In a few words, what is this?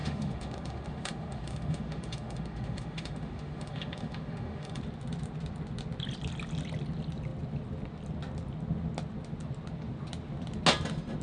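water pouring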